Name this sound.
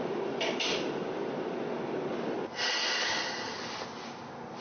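breathing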